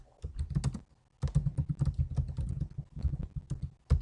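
Typing on a computer keyboard: runs of quick keystroke clicks, with a short pause about a second in and another near the end.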